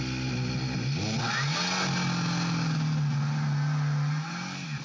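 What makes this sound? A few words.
chainsaw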